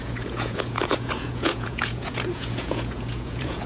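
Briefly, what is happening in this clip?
Crunching bites and chewing of Kool-Aid-soaked dill pickles.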